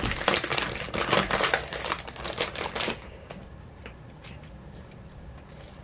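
Packaging being handled during an unboxing: a rapid run of crinkling and clicking that stops about two and a half seconds in, followed by a few faint scattered clicks.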